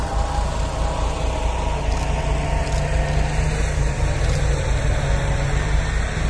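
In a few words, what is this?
diesel engine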